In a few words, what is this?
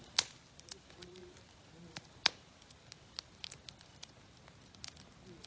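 campfire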